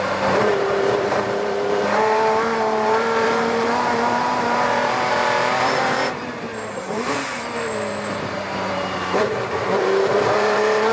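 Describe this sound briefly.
Tojeiro Jaguar's Jaguar XK straight-six racing engine heard from the open cockpit at full race speed, climbing in pitch and dropping at each of several upshifts.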